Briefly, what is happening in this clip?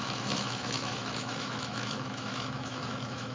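Small mid-1800s horizontal steam engine running, with a rapid metallic ticking clatter that comes from its governor's bevel gears.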